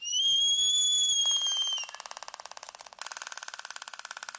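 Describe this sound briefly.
Pair of Laysan albatrosses calling during their courtship dance: a wavering whistled call.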